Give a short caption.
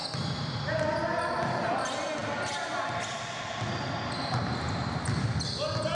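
A basketball bouncing on a hardwood gym floor during play, with players' shouts and calls ringing in a large, echoing hall.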